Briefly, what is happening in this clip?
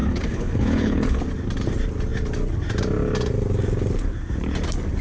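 Dirt bike engine running as the bike is ridden over a rough, rutted trail, with frequent knocks and scrapes from the ground and brush.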